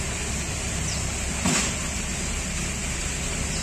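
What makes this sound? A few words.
background hum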